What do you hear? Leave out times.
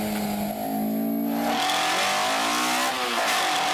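Toyota AE86 engine revving hard, its pitch climbing and dropping again and again.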